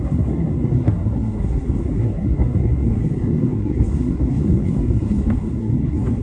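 Steady low rumble of engine and airflow noise inside a jet airliner's cabin, heard from a window seat over the wing, with a faint steady high whine on top.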